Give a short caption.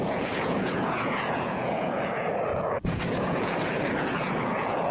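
Heavy weapons fire and explosions, in several cut-together clips.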